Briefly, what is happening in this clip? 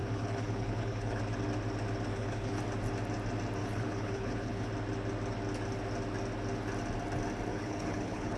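Cooling fans and pump of a water-cooled PC test bench running, a steady hum with several held tones that stays even throughout.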